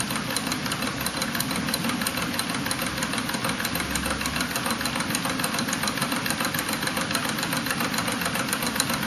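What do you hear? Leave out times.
Twin-cylinder Stirling model engine running steadily; its pistons and scotch-yoke linkage make a faint, fast, even mechanical ticking. It runs in reverse off a block of ice: the ice chills the bottom plate and the top plate acts as the warm side.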